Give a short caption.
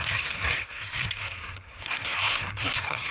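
Stiff pampas grass blades scraping and rustling against a helmet-mounted camera in irregular loud surges, with a low rumble underneath, as a dirt bike is pushed through the dense clumps.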